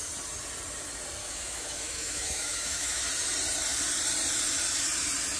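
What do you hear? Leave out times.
Compressed air hissing steadily out of a loose air hose between two Via Rail passenger cars, over a steady low hum.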